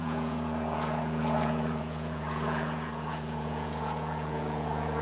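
Clothes dryer exhaust running through a rooftop vent on its first run after cleaning: a steady motor hum with a rush of air and a few faint ticks.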